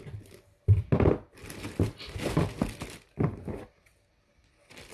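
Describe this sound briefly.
Clear plastic packaging bag crinkling and rustling as it is handled, in irregular bursts.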